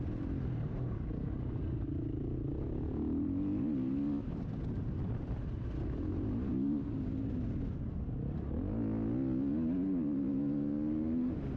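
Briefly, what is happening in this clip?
Motocross bike engine heard from the rider's seat, revving up and dropping back again and again as the rider accelerates, shifts and rolls off through the track's straights and corners.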